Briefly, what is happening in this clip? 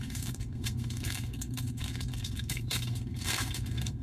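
Foil trading-card pack being torn open and its wrapper crinkled.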